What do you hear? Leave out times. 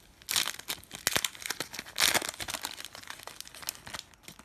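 A pack of 1999 UD Choice baseball cards being torn open.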